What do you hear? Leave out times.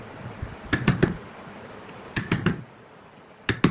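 A steel chisel knocking and scraping against a thin metal tin as the tin is cut and peeled away from a cured epoxy casting.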